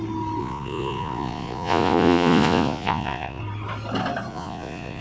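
JCB 3DX backhoe loader's diesel engine running steadily with a faint hydraulic whine. About one and a half seconds in, a loud rush of scraping and falling soil lasts about a second as the backhoe bucket works the dirt. A couple of sharp metal clanks from the bucket and boom follow.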